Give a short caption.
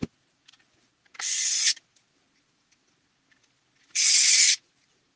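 Small clicks and taps from handling a cordless screwdriver's plastic parts.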